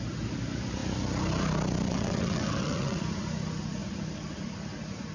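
A motor engine humming steadily, growing louder about two seconds in and then fading, as a passing vehicle does.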